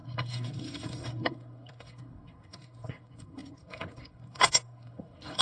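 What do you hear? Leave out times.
Scattered light metallic clicks and knocks from a spanner working the stiff camber adjustment bolt on a Land Rover Discovery 3's front lower suspension arm, a little at a time.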